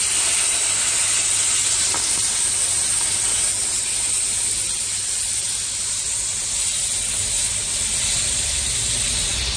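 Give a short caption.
Steady hissing of a detailing tool blown or drawn along the seams of a car's door seal and leather seats. It shifts in tone several times.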